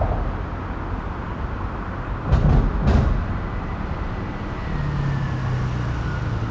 under the Viaduct, traffic sound
Sony PCM D50
9 April, 07:44